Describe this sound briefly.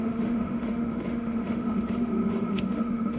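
Steady electrical hum with a fainter, higher whine above it, with a few light clicks and rubs from the handheld plastic tool being turned over.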